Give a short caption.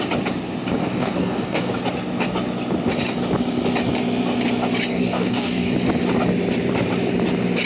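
Streamlined stainless-steel passenger cars rolling slowly past, their wheels clicking irregularly over rail joints with a steady rumble.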